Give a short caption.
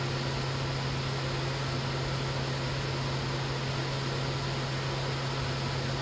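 Steady low hum over constant hiss, unchanging throughout.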